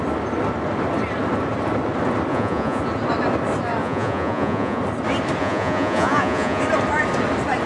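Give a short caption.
Steady cabin noise inside a Shanghai Maglev carriage running at high speed, around 380 km/h, with no wheel-on-rail clatter.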